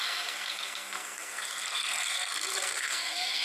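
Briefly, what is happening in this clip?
Small battery-powered toy car's electric motor and plastic gears whirring as it drives.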